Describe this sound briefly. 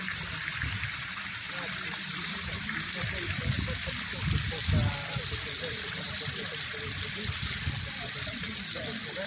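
Water jets of a pool fountain splashing down into the shallow basin, a steady rush of falling water that grows gradually louder, with people's voices in the background.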